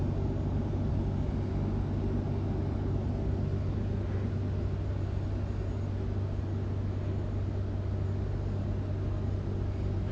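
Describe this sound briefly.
Steady low hum of a Sydney Trains double-deck electric train's interior as it slows into a station and stands at the platform, with a constant low drone underneath.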